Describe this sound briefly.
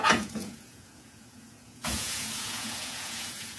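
A slotted spatula scrapes under a potato pancake in a nonstick frying pan.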